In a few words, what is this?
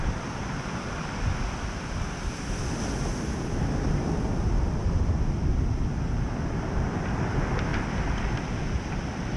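ocean surf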